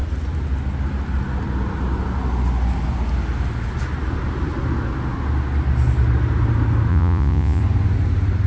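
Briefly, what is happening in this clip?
Absima Sherpa RC scale crawler driving and climbing over rocks: its electric motor and gears whine, rising and falling with the throttle, over a steady low rumble.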